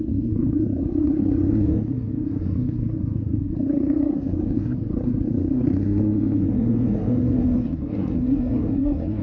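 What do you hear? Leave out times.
Yamaha Raptor 700R ATV's single-cylinder four-stroke engine running steadily under throttle on a trail ride. Its pitch dips and rises several times as the throttle is eased off and opened again.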